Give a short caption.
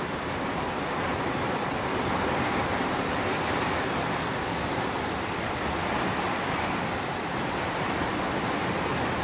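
Steady rain falling.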